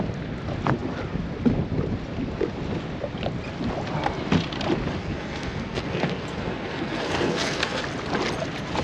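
Choppy water slapping against a boat's hull, with many small splashes and knocks, while wind buffets the microphone.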